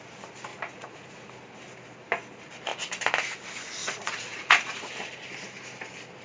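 Sheets of paper rustling faintly as a written page is lifted and turned over, with a few short crackles, the sharpest about two, three and four and a half seconds in.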